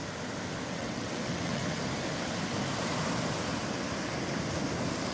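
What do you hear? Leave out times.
Gentle sea waves breaking and washing up over a sandy shore with scattered rocks.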